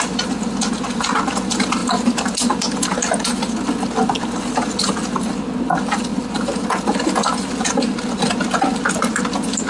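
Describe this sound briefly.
Wooden spoon stirring a wet mix of oats, milk and egg in a baking dish: faint, irregular clicks and taps of the spoon against the dish, over a faint steady hum.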